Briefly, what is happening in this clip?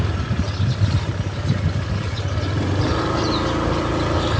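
Low steady hum of a vehicle engine running, with a few short high chirps over it.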